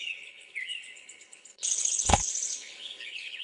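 Small birds chirping and twittering, with one dull thump about two seconds in.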